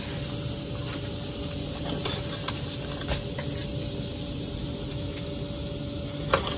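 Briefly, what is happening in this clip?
Socket ratchet clicking in short runs as a differential plug with a fresh crush washer is run in and snugged tight by hand, with scattered metal clicks and taps over a steady low background hum.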